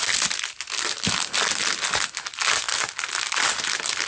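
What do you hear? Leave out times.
Clear plastic zip-lock bag crinkling on and off as it is handled, the small packets of round diamond-painting drills inside shifting with it.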